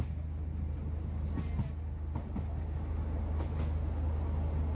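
SNCF X 2100-series diesel railcar running along the track, heard from the driver's cab: a steady low engine drone under running noise, with a few sharp clicks scattered through it.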